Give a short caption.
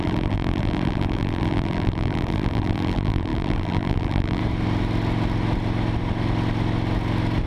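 V-twin cruiser motorcycle running steadily at highway speed, a constant low engine drone mixed with wind rush.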